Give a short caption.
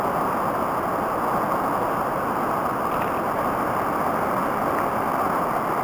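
Rushing brook: whitewater tumbling over boulders and rocks in a steady, unbroken rush.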